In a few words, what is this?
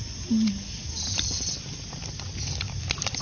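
plastic bottle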